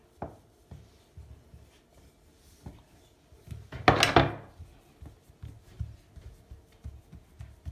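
Wooden rolling pin rolling out a small piece of dough on a floured countertop, with soft low thuds and rubbing as hands press and pat the dough flat. One louder knock about four seconds in, then a run of small quick thuds.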